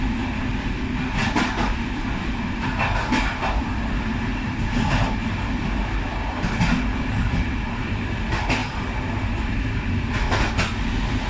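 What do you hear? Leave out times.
Railway coach wheels running along the track, heard from the rear of the last coach.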